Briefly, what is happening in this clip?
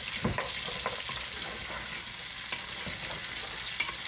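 Stock-boiled beef pieces and browned onions sizzling as they fry in ghee in a metal pot, with a steady hiss, stirred with a wooden spoon that clicks and scrapes against the pot.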